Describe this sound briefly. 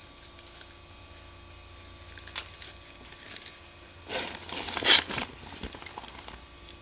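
Steady electrical hum inside a Seibu 6000 series electric train.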